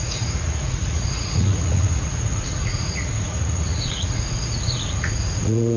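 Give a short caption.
Steady high-pitched drone of insects, with short high chirps repeating.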